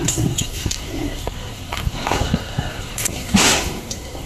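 Chickens clucking faintly, with small clicks of fingers and rice against steel plates, and a brief loud rush of noise about three and a half seconds in.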